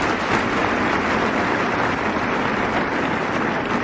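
Audience applauding steadily: dense, even clapping from many hands.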